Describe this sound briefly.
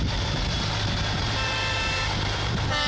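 Trucks rolling past at low speed with engines running, sounding their air horns.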